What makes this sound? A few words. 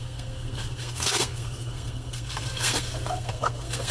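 rooster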